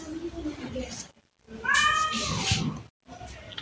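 A single faint cat meow about two seconds in, one call that rises and then falls in pitch, against near silence.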